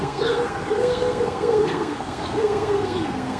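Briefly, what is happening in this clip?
A pigeon cooing, a steady run of low, soft arched coos, with faint short chirps of small birds above it.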